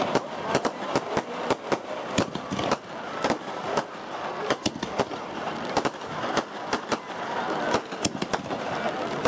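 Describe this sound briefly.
Fireworks display: many sharp bangs and crackles in quick, irregular succession.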